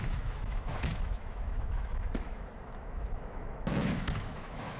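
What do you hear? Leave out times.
Italian aerial firework shells bursting overhead.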